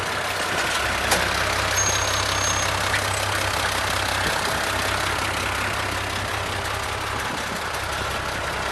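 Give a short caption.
Mitsubishi Fuso Fighter truck's 6D17 straight-six diesel engine idling steadily.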